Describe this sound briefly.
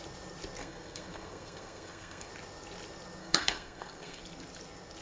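Metal spoon stirring chopped zucchini and carrot in a pot.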